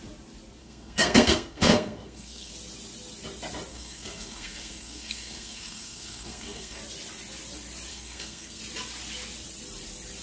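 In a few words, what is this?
tap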